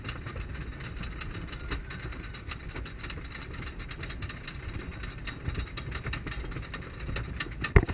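Zippin Pippin wooden roller coaster train running on its track: rapid clicking and clatter over a steady hiss, with louder, heavier knocks starting near the end.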